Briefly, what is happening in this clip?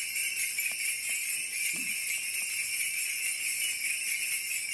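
Kagura suzu shrine bells shaken continuously, a steady dense jingling.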